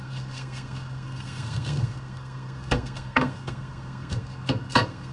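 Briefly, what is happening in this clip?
Kitchen knife knocking and scraping on a wooden cutting board as a rockfish is cleaned: irregular sharp taps and scrapes, with a steady low hum underneath.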